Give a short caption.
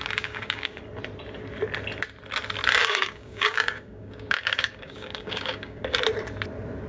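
Pills rattling inside a plastic supplement bottle as it is shaken and tipped out, in several bursts.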